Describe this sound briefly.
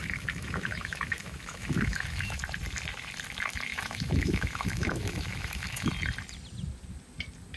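Chicken pieces and sliced onions sizzling and crackling in a wide steel pan over a wood fire.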